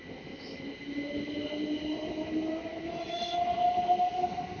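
Southeastern Class 375 Electrostar electric multiple unit accelerating away from the platform, its traction motors giving a steadily rising whine over the rumble of the wheels on the rails.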